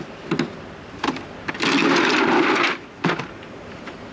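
Small cordless power driver whirring for about a second, backing out the small bolts that hold a truck's door speaker. A few light clicks of the tool and socket come before and after it.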